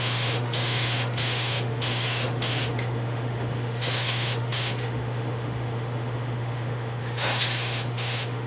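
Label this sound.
spray can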